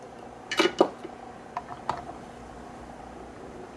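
A few sharp clicks and taps from handling a small printed circuit board in a bench vise while soldering: two loud clicks close together about a second in, then a few softer ones, over a faint steady hum.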